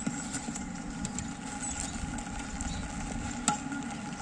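Wind rumbling on the microphone on an open field, with one faint sharp tap a little past halfway.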